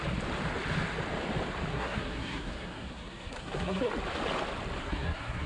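Wind noise on the microphone over sea waves washing against a rocky shore: a steady rushing noise with an uneven low rumble.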